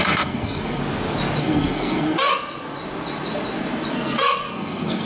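Pedestrian crossing push-button signal giving its rapid walk ticking, about ten ticks a second, which stops about half a second in. After that, over a soft steady background, come two short animal-like calls about two seconds apart.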